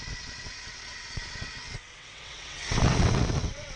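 Electric angle grinder with a cutoff disc grinding through metal, running steadily for about two seconds. It then eases off, and a short, louder burst of cutting follows near the end.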